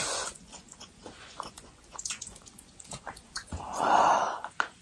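Close-miked chewing of spicy ramen noodles, with light clicks of a fork and spoon against the plate. The mouth sounds swell louder for a moment about three and a half seconds in.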